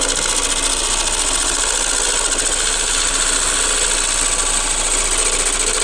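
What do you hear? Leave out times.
A gouge cutting a spinning natural-edge bowl on a wood lathe: a rapid, pulsing cutting noise, because the edge meets wood and air by turns on each revolution.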